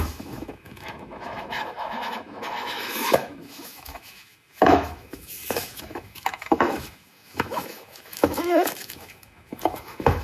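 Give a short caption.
Unboxing a smartphone: the box's plastic seal being cut and torn, cardboard box parts knocking and sliding, and paper and plastic packaging rustling and crinkling. Several sharp knocks stand out.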